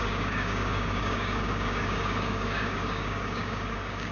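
Class 43 HST power car's diesel engine idling steadily as the train stands at the platform, a low drone. A few short sharp clicks near the end.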